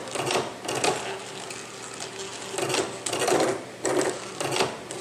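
Stepper motors of a Raspberry Pi Rubik's Cube-solving robot turning the cube's faces, a rapid series of short whirring turns about every half second, with a brief lull about one and a half seconds in.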